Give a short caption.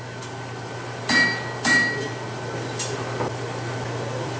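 Hand hammer striking red-hot steel bar on an anvil, each blow with a bright metallic ring. The blows come in irregular runs of a few strikes with short pauses between, as the split legs are forged and bent. A steady low hum runs underneath.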